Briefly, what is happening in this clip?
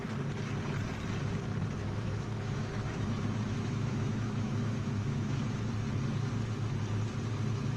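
High-powered countertop blender running, grinding soaked nuts and dates with water into a thick paste.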